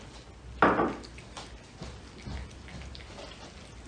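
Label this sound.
cat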